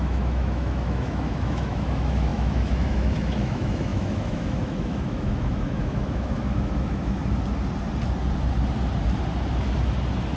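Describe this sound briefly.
Steady city street traffic noise: road vehicles running past with a continuous low rumble.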